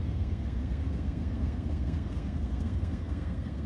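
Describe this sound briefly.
Freight train flatcars rolling past close by, steel wheels on rail making a loud, steady low rumble.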